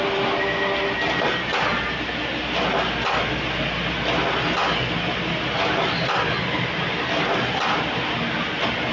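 Brother DCP-T300 inkjet printer giving five sharp, loud clicks about every one and a half seconds, with a few fainter clicks in between, over a steady low hum.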